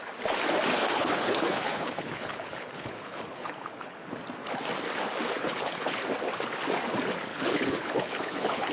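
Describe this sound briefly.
Water of a shallow stream splashing as a dog wades through it carrying a salmon.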